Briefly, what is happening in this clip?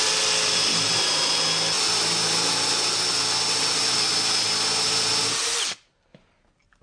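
Cordless drill running at a steady speed as a large wood bit bores a hole about 12 mm deep into a wooden board through a drilling jig, with a constant high whine from the motor.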